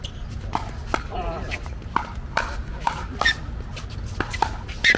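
Sharp pops of pickleball paddles hitting a plastic pickleball, about a dozen irregularly spaced strikes, some louder and closer than others.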